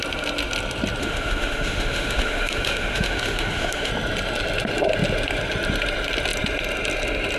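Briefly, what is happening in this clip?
Underwater sound picked up by a GoPro HERO3+ in its waterproof housing: a muffled water hush with many scattered sharp clicks.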